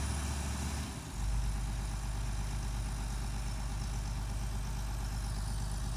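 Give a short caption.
Caterpillar tracked excavator's diesel engine running steadily.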